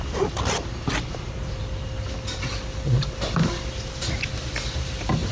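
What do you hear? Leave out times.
Milk tea being sipped through a long plastic straw from a plastic gallon bottle, with scattered short squeaks and clicks.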